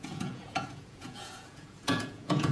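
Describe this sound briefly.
Rusty metal frame and wire parts of a vintage oil lamp being handled: scraping and rattling, with several sharp metal clinks and knocks.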